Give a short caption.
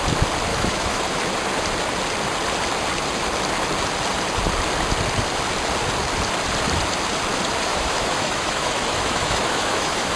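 Mountain river flowing, a steady, even rush of water.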